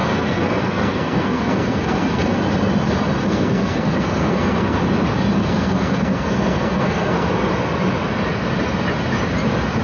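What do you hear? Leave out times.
Loaded freight flatcars rolling past.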